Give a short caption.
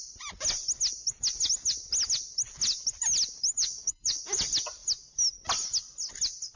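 Forest squirrel calls played as a hunting lure.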